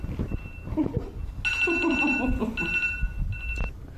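Smartphone timer alarm going off in a repeating pattern of steady high beeps, signalling that the one-minute timer has run out. It cuts off abruptly just before four seconds in.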